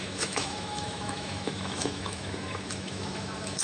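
Opened durian husk segments being moved and set down on a tiled floor: a few faint light knocks, then one sharp knock near the end.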